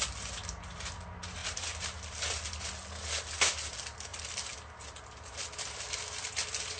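Plastic packaging crinkling and crackling as it is opened a little way from the microphone: a string of sharp crackles, with a louder snap about three and a half seconds in, over a steady low hum.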